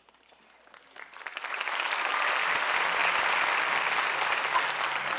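Theatre audience applauding. The clapping swells about one and a half seconds in and fades away near the end.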